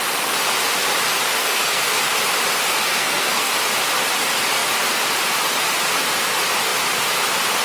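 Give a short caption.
Steady rain falling in an even hiss, with no thunder.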